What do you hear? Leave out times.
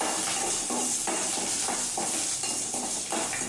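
Green chillies frying in hot oil in an aluminium kadai.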